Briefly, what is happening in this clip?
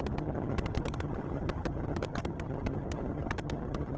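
Harley-Davidson Low Rider S's Milwaukee-Eight 114 V-twin running at a steady cruising speed, heard under heavy wind buffeting on the microphone, with frequent crackling pops from the wind hitting the mic.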